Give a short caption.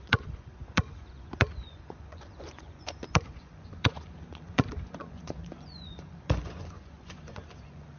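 Basketball dribbled on asphalt.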